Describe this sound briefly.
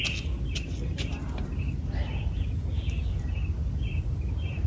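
Birds chirping in runs of short, high calls over a steady low rumble, with scattered light clicks.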